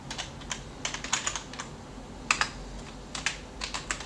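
Typing on a computer keyboard: irregular keystrokes in short runs separated by brief pauses, as a terminal command is entered.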